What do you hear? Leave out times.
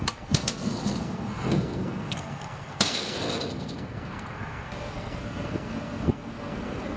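Kick scooter wheels rolling on concrete skatepark ramps, with several sharp clacks of the scooter landing or striking the concrete.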